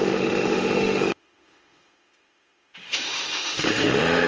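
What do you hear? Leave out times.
BMW 135i's N55 turbocharged straight-six cold-starting through the stock exhaust: it catches, flares up in revs and settles into a steady idle.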